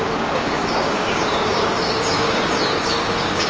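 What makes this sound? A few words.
bird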